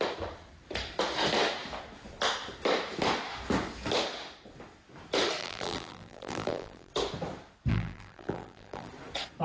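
Mini-stick hockey play on a hardwood floor: a run of sharp, irregular clacks and knocks of plastic sticks and puck on the floor, with scuffling bodies and vocal grunts from the players.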